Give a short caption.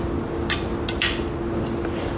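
Sparse light metallic clicks, about half a dozen, as a small wrench works a screw on a steel linkage bracket mounted on an engine case, over a steady faint hum.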